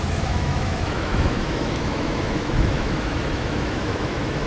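Steady rush of air over a glider's canopy in flight while under tow behind a single-engine tow plane.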